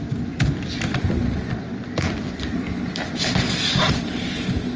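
A few scattered computer keyboard keystrokes, separate sharp taps, over a faint steady low hum.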